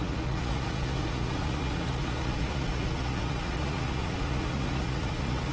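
Steady low hum with an even hiss and no distinct events: room tone.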